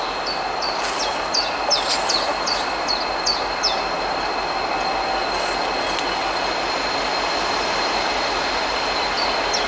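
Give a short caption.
M62M diesel locomotive running light, approaching with its steady running sound growing slowly louder. Runs of short, high bird chirps sound over it several times.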